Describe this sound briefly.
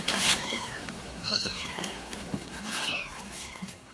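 Very young kittens mewing over and over in short, high calls that fall in pitch, with small smacking clicks of suckling at a nursing-bottle nipple.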